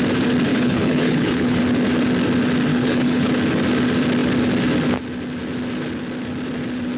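Machinery running with a steady, loud drone and a constant low hum. It drops suddenly to a quieter level about five seconds in.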